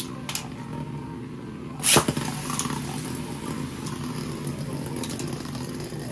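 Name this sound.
spinning top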